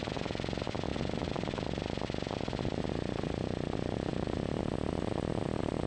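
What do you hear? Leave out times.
Light aircraft's engine and propeller running with rapid pulsing.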